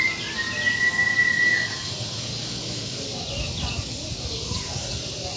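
Cockatiel whistling: one held, steady whistle note lasting over a second that dips at its end, followed by a few faint short chirps over a low rumble.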